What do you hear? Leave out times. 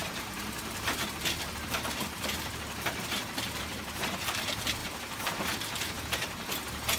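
Heil automated side-loader refuse truck working: its diesel engine and hydraulic arm run steadily while a recycling cart is emptied into the hopper.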